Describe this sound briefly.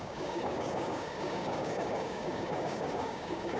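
Electric suburban passenger train passing directly beneath, its wheels clattering rhythmically over the rails.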